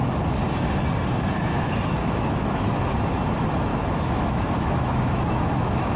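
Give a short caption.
Steady low rumble of distant city traffic, with faint short high chirps now and then.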